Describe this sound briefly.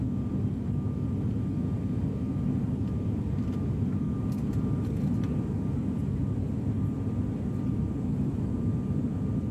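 Steady low drone of an aeroplane in flight, heard from inside the cabin: engine and airflow noise, with a faint high steady tone running through it.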